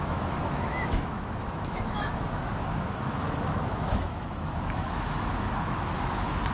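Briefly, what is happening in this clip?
Car-meet crowd ambience: a low steady rumble with distant voices.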